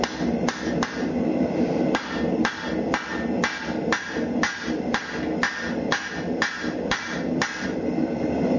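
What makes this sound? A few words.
hammer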